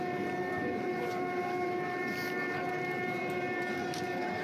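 Din of a large crowd with a single long note held steady above it, together with its overtones.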